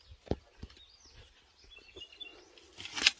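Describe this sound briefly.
Irregular clicks, knocks and crunches of footsteps and gear on loose gravel and rock.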